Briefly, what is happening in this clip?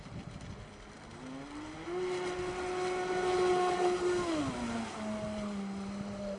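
Electric RC speedboat on a 6S LiPo running at speed: a high whine from the motor and propeller over a hiss of spray.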